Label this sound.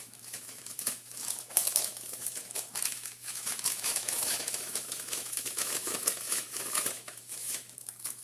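packaging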